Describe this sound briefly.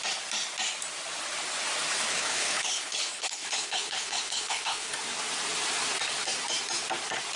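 Knife blade chopping and carving into a green bamboo tube.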